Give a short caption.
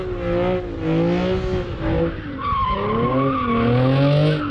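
Car engine revving hard in repeated surges while a sedan spins donuts, its rear tires squealing against the asphalt.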